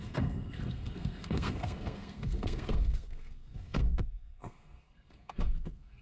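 Car door of a Ford opened and someone climbing into the driver's seat, with a series of knocks and heavy thumps as the door is pulled shut.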